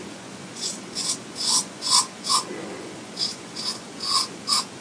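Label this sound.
safety razor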